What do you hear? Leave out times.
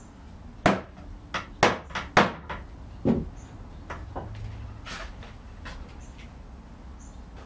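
Sharp wooden knocks on a test-assembled cupboard frame.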